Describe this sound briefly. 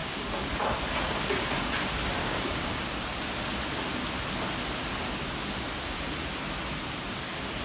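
Steady rain falling on trees and foliage, an even hiss throughout, with a few dull low bumps scattered through it.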